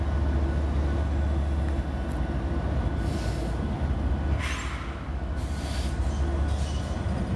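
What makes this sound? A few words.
freight train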